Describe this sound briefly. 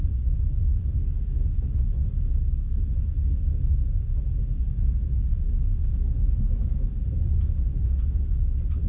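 Steady low rumble of a passenger-train carriage running along the track, heard from inside the carriage, with faint scattered clicks and rattles.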